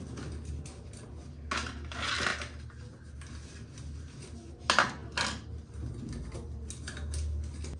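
Small household items being handled and set down: a short rustle or scrape about one and a half seconds in, then two sharp knocks about four and a half seconds in.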